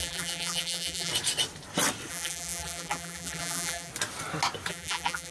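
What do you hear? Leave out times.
A metal utensil scraping and clinking against a cooking vessel in irregular strokes.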